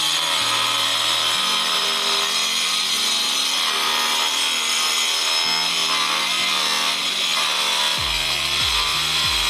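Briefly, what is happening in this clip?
Akaido AKCS125BL 5-inch 21 V cordless circular saw running and cutting slowly through a wooden board, a steady saw noise that holds without stalling.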